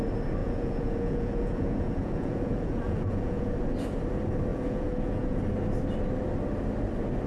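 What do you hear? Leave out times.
Taiwan Railway train running along the line, heard from inside the carriage: a steady rumble of wheels on rail.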